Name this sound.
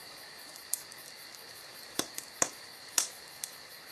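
cricket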